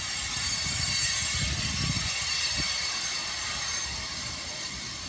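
Freight cars of a mixed freight train rolling past at close range: a steady rumble of steel wheels on the rails, swelling about one and a half seconds in, over a thin high-pitched ringing from the wheels and rails.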